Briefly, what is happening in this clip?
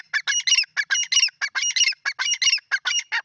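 Grey francolin (teetar) calling.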